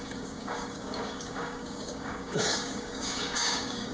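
A golden retriever making one short vocal sound that falls quickly in pitch, like a brief whine or grunt, about two and a half seconds in, with a weaker one about a second later.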